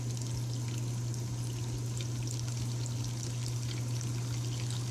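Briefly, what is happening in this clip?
Dishwasher drain pump running with a steady low hum, pumping out sudsy water left by too much regular dish soap.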